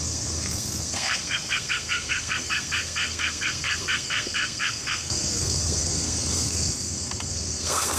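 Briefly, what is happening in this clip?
Crickets chirring steadily in a continuous high trill.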